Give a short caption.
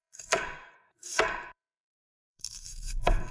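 Kitchen knife cutting a whole pineapple: sharp knocks.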